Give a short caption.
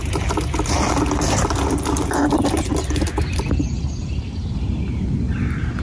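Water dripping off the edge of a freshly power-washed wooden tabletop, a quick irregular patter of drops.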